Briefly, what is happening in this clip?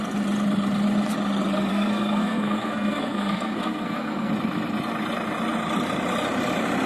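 Sonalika DI 47 RX tractor's diesel engine running under load as it pulls a trolley heaped with soil.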